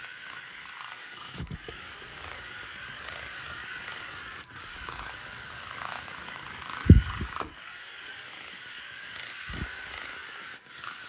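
Small DC gear motors of a four-wheel robot car whining as it drives and reverses on carpet. A few dull low thumps cut in, the loudest about seven seconds in.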